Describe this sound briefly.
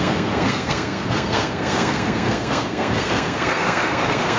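China clay slurry tank wagons of a freight train rolling steadily past: a continuous rumble of wheels on rails with repeated clickety-clack as the wheels cross rail joints.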